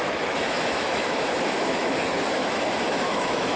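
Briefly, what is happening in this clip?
Freight train cars, mostly tank cars, rolling past: a continuous rumble and clatter of steel wheels on rail.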